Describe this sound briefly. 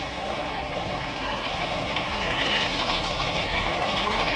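Diesel locomotive hauling a passenger train, its engine growing steadily louder as it approaches and passes.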